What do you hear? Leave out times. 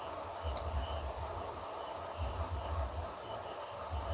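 Crickets chirping.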